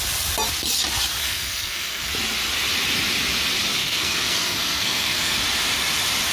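Chicken pieces sizzling as they fry in sesame oil in a pan, with a couple of clinks of the stirring spoon about half a second to a second in. The sizzle then settles into a steady hiss.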